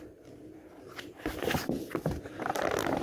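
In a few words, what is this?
book pages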